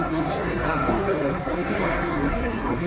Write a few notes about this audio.
In the Square, Church bells, A lot of tourists